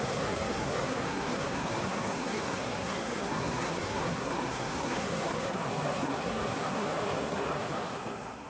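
Steady rush of fast water from tidal rapids, fading out near the end.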